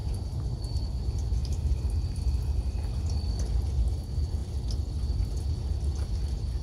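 Rainwater dripping in scattered small drops, over a steady low rumble and a thin, steady high-pitched tone.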